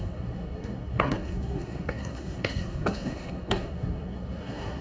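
Spatula scraping and knocking against a glass mixing bowl, about five sharp clinks, as the last of a milk mixture is scraped out into a stainless steel saucepan.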